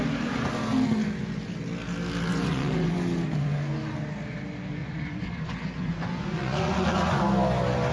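IMSA race cars passing one after another at speed, each engine note rising and falling as it goes by, with the loudest pass about three quarters of the way through.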